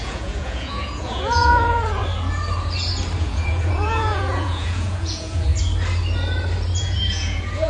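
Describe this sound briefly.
A domestic cat meowing.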